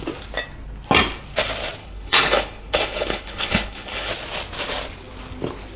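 Plastic wrapping crinkling and Sarah Tech stainless steel pots and lids clinking as they are lifted and handled, with two sharper knocks about a second and two seconds in.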